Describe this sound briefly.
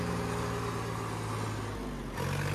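Sonalika DI 35 tractor's diesel engine revving hard in repeated bursts, each rising and falling in pitch, and dropping back to a ticking idle in between.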